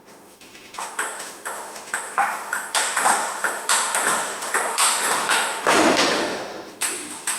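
A table tennis rally: the celluloid ball ticks back and forth off the rubber paddles and bounces on the Donic table in quick succession, with one sharper, louder hit just before six seconds in, after which the rally stops.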